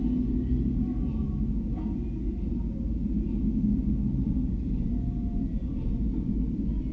El Raval, Barcelona, Spain - atelier resonance
moving around room with telinga stereo mic. Bass resonances of the ambient noise around.
This is a sound from the Raw Materials performance and video: part of
España, European Union